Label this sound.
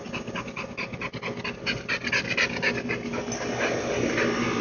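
dog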